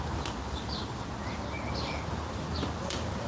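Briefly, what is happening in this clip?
Naan dough being kneaded by hand on a floured tabletop.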